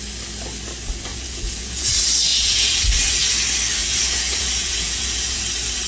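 Thin-sliced marinated beef sizzling on the grate of an electric tabletop grill. The sizzle jumps up sharply about two seconds in as fresh slices go onto the hot grill, is loudest for about a second, then settles to a steady sizzle. A low thump sounds about three seconds in.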